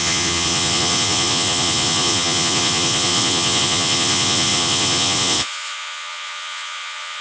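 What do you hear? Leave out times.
Belt grinder running with a steel knife blade held against the abrasive belt, a steady grinding noise.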